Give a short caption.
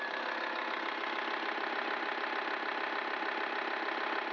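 Volkswagen 2.5 TDI inline five-cylinder diesel engine idling steadily from a cold start, with the oil filler cap off for a crankcase blowby check.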